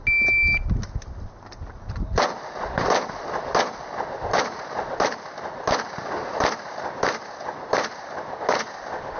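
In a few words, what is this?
pistol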